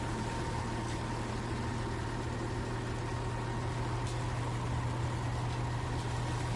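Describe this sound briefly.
Concrete mixer truck's diesel engine running steadily at a constant speed while its drum turns to discharge concrete down the chute, a low hum with a thin steady whine above it.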